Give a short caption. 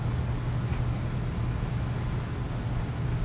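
Scania truck cruising on a motorway, heard from inside the cab.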